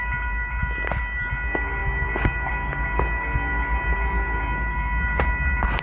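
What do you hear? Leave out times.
Loaded coal train approaching but not yet in sight: a low rumble under a steady high-pitched ringing.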